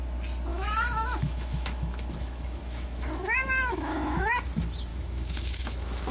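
Long-haired black cat meowing: a drawn-out meow about half a second in, a longer one in the middle, and a shorter, rougher call near the end.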